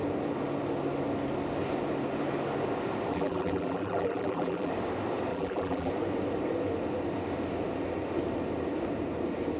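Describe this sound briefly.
Car engine and road noise heard from inside the moving car.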